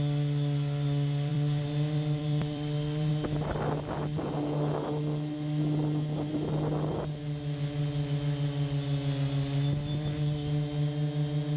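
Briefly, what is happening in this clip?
Drone's propellers and motors humming steadily in flight, heard from the drone's own microphone, with a slight shift in pitch now and then.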